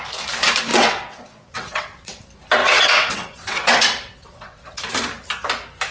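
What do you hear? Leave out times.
Tools at work taking apart a car: scattered clicks, clanks and rattles of tools and metal parts.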